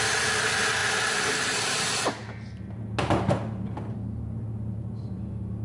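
Pneumatic air drill spinning a valve-seat grinding stone in the intake valve seat of a Lycoming O-320 cylinder, a loud steady hissing whir that stops about two seconds in. After that a steady low hum continues, with a few clicks and knocks as the tool is set down and the stone lifted out.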